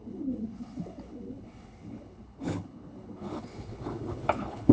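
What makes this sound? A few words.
pigeon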